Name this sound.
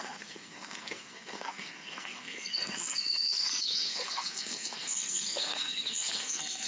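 footsteps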